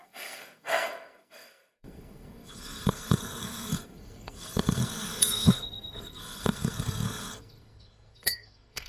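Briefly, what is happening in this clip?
Short breathy sounds and snoring, with a few knocks along the way.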